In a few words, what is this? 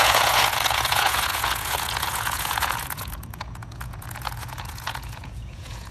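rustling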